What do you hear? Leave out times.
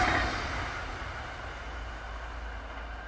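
Red DB Regio double-deck regional train running past.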